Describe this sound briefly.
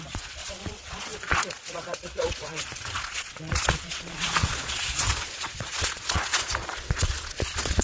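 People walking through dry bush: footsteps and brushing against dry twigs and grass make scattered light crackles and snaps. Low voices speak quietly now and then.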